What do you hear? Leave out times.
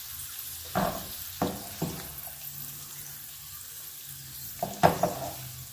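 Green beans sizzling in a hot frying pan, a steady faint fry hiss, broken by a string of sharp clacks as wooden tongs knock against the pan and the saucepan while the beans are lifted across.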